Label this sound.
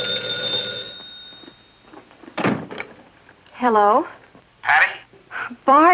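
bell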